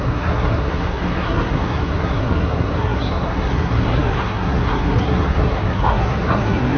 Sound from the Church of Saint Agnes at 10 AM in Midtown, Manhattan.